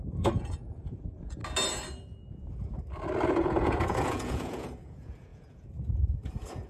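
Press plate of a compressed earth block machine knocking and scraping as it is worked free of the press, followed by loose soil pouring out of the press chamber for about two seconds with a steady hiss.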